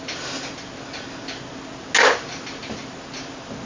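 A short faint rustle near the start, then one sharp click about two seconds in, a small hard object being handled or set down.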